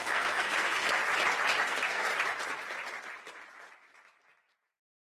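Audience applauding, a dense patter of many hands clapping that fades away about three and a half to four and a half seconds in.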